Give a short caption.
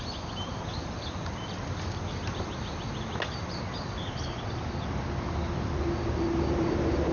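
Outdoor ambience: small birds chirping on and off over a steady background hiss.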